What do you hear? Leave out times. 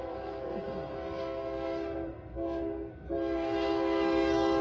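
Union Pacific GE ET44AH locomotive's multi-chime air horn sounding the grade-crossing signal as the train approaches: long blasts.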